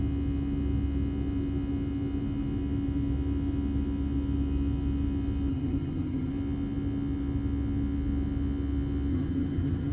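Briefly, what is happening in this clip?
Steady cabin drone of an Airbus A320-family airliner climbing after takeoff: a low rumble under one strong steady hum and several fainter steady whines from the jet engines.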